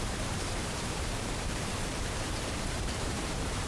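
Steady, even hiss of background noise, with no distinct events.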